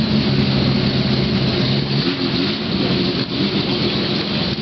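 Mazda 787B's four-rotor rotary engine running loud at low revs as the race car rolls in slowly, a steady engine note with a brief rise in pitch near the end.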